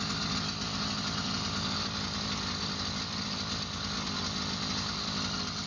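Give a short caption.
An 80 cc two-stroke bicycle engine running steadily, driving the chain through a jackshaft shifter to the pedal crank and rear cassette.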